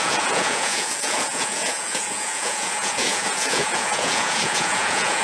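Steady forest ambience: a continuous hiss with an unchanging high whine running through it, and faint rustles and taps from someone moving about on a tent's sleeping mat.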